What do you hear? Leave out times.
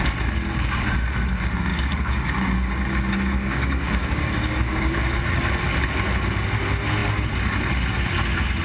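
Street stock race car's engine at racing speed, heard on board.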